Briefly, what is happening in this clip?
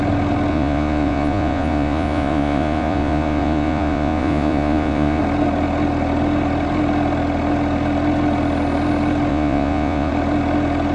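Kawasaki Z H2 SE's supercharged inline-four idling steadily.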